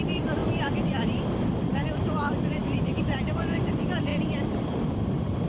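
Wind rushing over the microphone of a moving motorbike, mixed with the bike's running and road noise as a steady low rumble.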